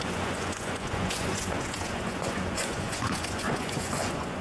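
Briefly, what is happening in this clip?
Scattered light taps and scuffs of footsteps and a dog's paws on stone paving, over a steady tape hiss.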